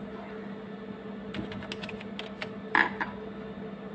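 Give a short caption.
Steady low hum of running equipment with a few short, scattered clicks of a computer mouse as menu items are selected.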